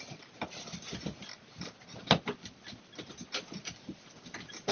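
Irregular light clicks, taps and rubbing from hands working with small parts, with two sharper knocks, one about two seconds in and one near the end.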